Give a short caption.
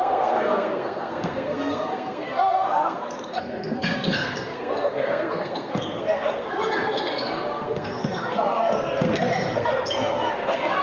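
A basketball dribbled on a hardwood gym floor during live play, over players and spectators shouting and calling, echoing in a large gym.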